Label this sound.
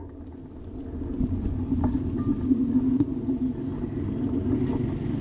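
motorbike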